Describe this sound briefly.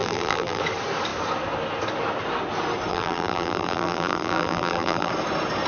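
Manual lathe running with a knurling tool pressed into a spinning 6061 aluminum tube at 150 RPM, the knurl wheels rolling a pattern into the metal: a steady mechanical clatter.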